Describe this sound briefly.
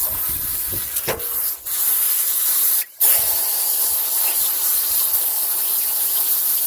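Garden hose spray nozzle jetting water into a diesel particulate filter and splashing into a stainless steel tote, rinsing out the cleaning chemical and ash.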